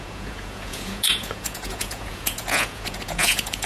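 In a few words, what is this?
comb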